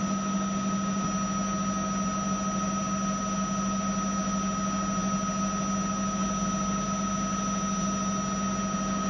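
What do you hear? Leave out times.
Steady drone and high whine of a news helicopter's turbine and rotors, heard from on board, unchanging throughout.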